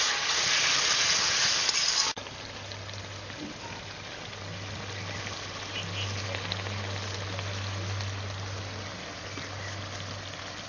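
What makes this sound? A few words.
frying food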